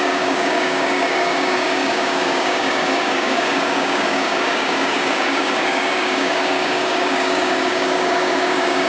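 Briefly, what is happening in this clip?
A 6-horsepower, 16-gallon shop-vac running steadily with a constant whine, its 2.5-inch hose sucking up a pile of fine sawdust and sanding dust. The air rush and whine hold even, with no change in pitch or level.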